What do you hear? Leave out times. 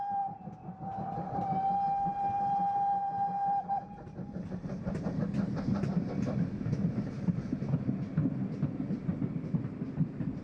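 Double-headed GWR steam locomotives working a train, with a fast, even rhythm of exhaust beats and wheel noise.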